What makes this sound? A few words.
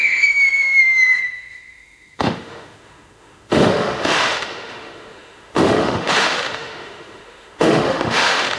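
fireworks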